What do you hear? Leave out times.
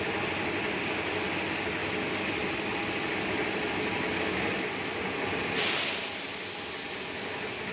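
An LPG cylinder circumferential seam welding machine runs with a steady hum.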